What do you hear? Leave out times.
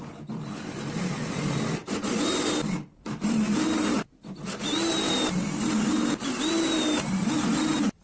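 Cordless drill running in repeated bursts as it bores and drives into thin pine slats, its motor pitch sagging and rising under load, with short breaks between runs.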